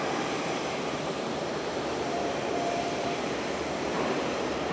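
Hanshin electric train running along the rails through the station, a steady rumble of wheels and running gear, with a brief high tone about two seconds in. The sound ends abruptly at the end.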